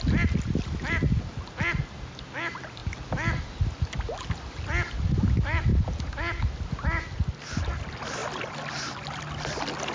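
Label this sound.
duck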